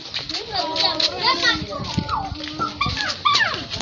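High-pitched voices calling and shouting, their pitch sliding up and down, with a sharp click about a tenth of a second in.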